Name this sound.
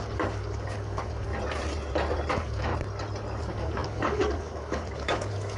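stirring spoon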